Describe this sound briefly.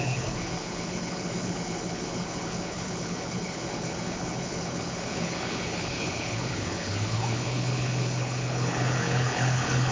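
Tormach CNC mill running, not yet cutting: a steady hiss with a low motor hum that comes and goes as the spindle and tool move down toward the aluminium block.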